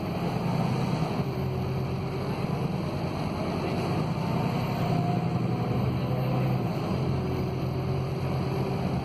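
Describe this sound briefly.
Scania DC09 five-cylinder diesel engine of a Scania K280UB city bus, heard from inside the passenger cabin while the bus drives along. It holds a steady low hum, with higher drivetrain tones rising and falling as the bus speeds up and slows.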